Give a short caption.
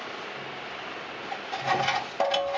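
Brake caliper piston being forced back into its bore with a hand-cranked clamp.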